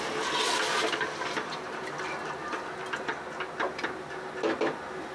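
A long spoon stirring a watery mutton and chana dal curry in a pressure cooker, with light clicks and a few sharper knocks of the spoon against the cooker's metal wall, the loudest two pairs coming past the middle and near the end.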